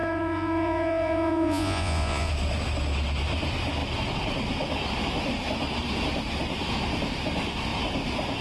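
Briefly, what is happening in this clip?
An EMD WDP4D diesel locomotive's horn sounds.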